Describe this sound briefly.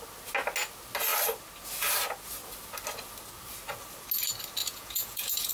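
Small metal parts of a homemade knife sharpener clicking and clinking in the hands as bolts and nuts are fitted to a galvanised steel bracket holding two abrasive discs. The clicks are scattered.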